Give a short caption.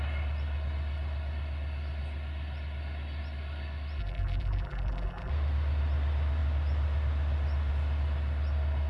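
Diesel locomotive engine running with a steady low rumble.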